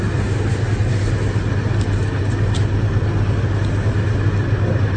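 A steady low hum and rumble of background noise, with two faint clicks a little past one and a half and two and a half seconds in.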